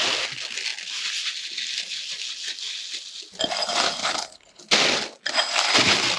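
A plastic oven bag crinkling and rustling as popped popcorn is tipped into it from a glass bowl: one long rustle, then several shorter bursts.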